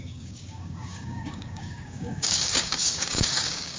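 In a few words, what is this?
rustling leaves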